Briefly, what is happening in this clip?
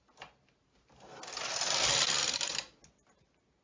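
Brother 260 double-bed knitting machine.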